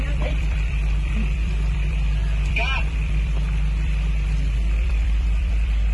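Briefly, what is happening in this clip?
Heavy rain pouring steadily, with a steady low machine hum running under it.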